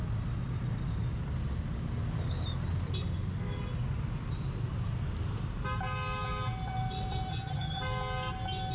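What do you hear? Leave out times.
Low steady rumble of an electric commuter train moving slowly, mixed with road traffic.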